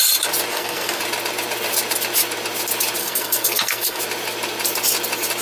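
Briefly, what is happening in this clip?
DeWalt angle grinder with a turbo diamond cup wheel running at full speed and grinding down a sandstone grinding wheel, rough-dressing it round.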